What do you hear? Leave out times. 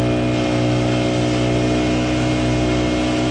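40 hp outboard motor running at a steady speed while towing a banana boat, with the rush of water and wind over it.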